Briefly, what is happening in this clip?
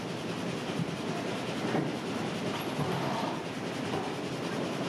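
Esterer HDSN frame saw (gang saw) line running steadily and loudly, its infeed conveyors and rollers moving a log into the saw frame.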